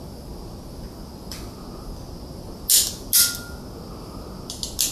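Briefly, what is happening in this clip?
Sharp metallic clicks from the APS CAM870 shotgun's trigger group being worked by hand to release the hammer.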